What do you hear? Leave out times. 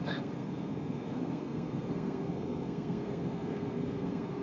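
Steady cabin noise inside an Airbus A320 during descent: an even rush of engine and airflow with a steady droning hum.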